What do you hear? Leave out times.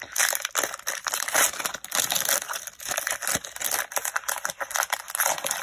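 Foil wrapper of a Pokémon trading-card booster pack crinkling and tearing as it is picked at and pulled open, in bursts.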